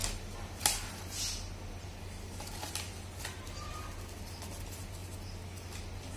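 Stiff craft paper being handled: the fringed paper strip and the chart-paper lantern rustle and tap against each other, with a sharp click about half a second in and scattered lighter ticks after it. A low steady hum runs underneath.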